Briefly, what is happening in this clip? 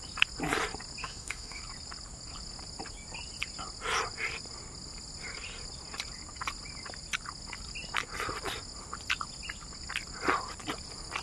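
Close-up eating sounds, short irregular chewing clicks and lip smacks while rice and fish are eaten by hand, over a steady high-pitched drone of insects.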